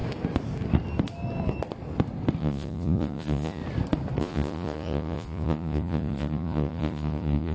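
Fireworks going off: a dense, irregular string of sharp bangs, several a second, over a steady low rumble.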